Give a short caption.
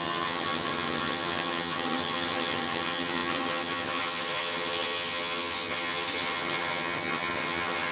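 Bandsaw running steadily as its blade cuts through a dry apple-wood blank.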